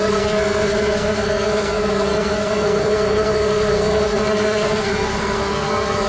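Xiaomi Mi Drone 4K quadcopter hovering close by: a steady propeller buzz with two strong, unchanging tones.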